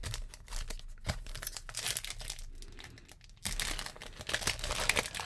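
Foil wrapper of a trading-card pack crinkling as it is handled, a dense crackle that grows louder about three and a half seconds in.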